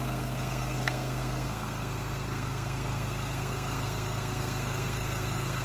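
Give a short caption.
Honda GX390 petrol engine running steadily as it drives the Krpan CV18 log splitter's hydraulic pump.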